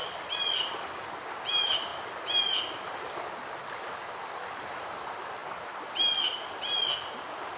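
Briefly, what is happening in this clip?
A steady high-pitched insect drone runs throughout.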